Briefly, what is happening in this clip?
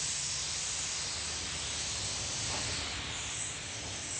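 Gravity-feed paint spray gun hissing steadily as compressed air atomises a coat of candy blue paint.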